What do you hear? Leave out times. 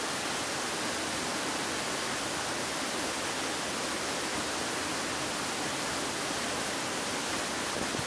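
Falling water from two waterfalls, a tall fall dropping into a rock pool and a smaller cascade, blending into one steady, even rush.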